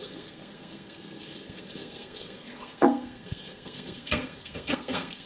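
Kitchen tap running as plastic parts of a baby food steamer are rinsed in a stainless steel sink. A sharp knock about three seconds in, the loudest sound, then a few lighter clacks of parts being handled.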